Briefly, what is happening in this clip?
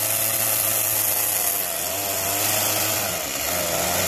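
Stihl chainsaw running under throttle and cutting into wood, its engine pitch wavering as the carving cuts go on. It has short drops in level.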